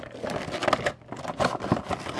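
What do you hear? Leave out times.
Clear plastic blister packaging being pulled out of a cardboard collection box: irregular crackling and sharp clicks of stiff plastic flexing and scraping against cardboard.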